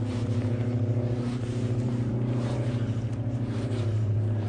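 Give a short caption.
An engine running steadily, a low hum whose pitch drifts slightly up and down.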